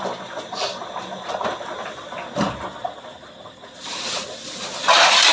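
Dishes clattering and scraping in a metal wire dish rack as a plate is pulled out, loudest in a burst near the end, after a few faint knocks and a brief rustle.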